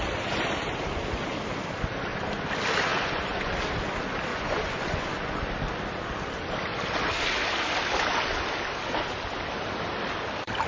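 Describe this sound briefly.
Small waves washing onto a sandy beach.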